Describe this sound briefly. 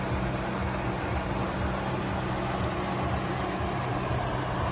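Steady low mechanical drone with a constant hiss over it, unchanging throughout.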